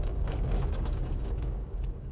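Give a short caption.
Cabin noise of a 2005 Suzuki Jimny on the move: a steady low engine and road drone with light rattles and clicks.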